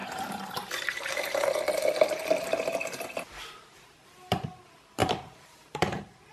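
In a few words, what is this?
pouring water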